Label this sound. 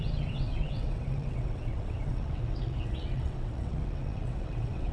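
bird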